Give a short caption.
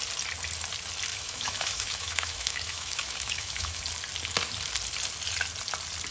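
Hot oil sizzling steadily around a whole fish frying in a nonstick wok, with scattered small pops and the occasional touch of a metal spatula.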